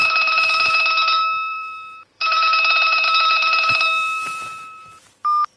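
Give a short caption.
Mobile phone ringtone.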